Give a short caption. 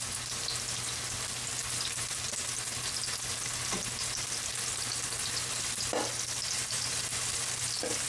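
Marinated shrimp sizzling in hot oil in a nonstick frying pan, the crackle growing louder as more shrimp are laid in. A few sharp clicks stand out above it.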